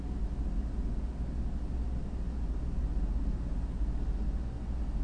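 Steady low rumble with a faint hum: the background noise that also lies under the narration.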